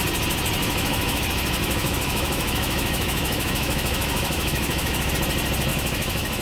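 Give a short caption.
Helicopter in flight heard from inside the cabin: a steady rotor and turbine drone with a thin, steady whine over it.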